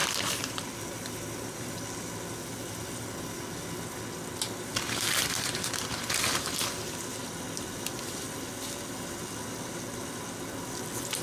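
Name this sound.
plastic bag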